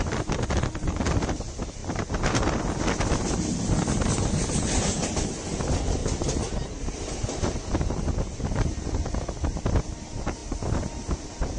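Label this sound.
train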